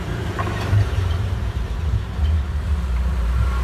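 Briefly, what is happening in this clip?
A low engine rumble, like a motor vehicle running nearby, with faint taps of a knife slicing sausage on a plastic cutting board.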